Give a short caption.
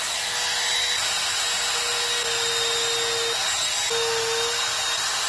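Compact trim router switched on, spinning up to a steady high whine and running while it cuts shallow nut recesses into HDPE plastic sheet, with a few brief changes in pitch under load.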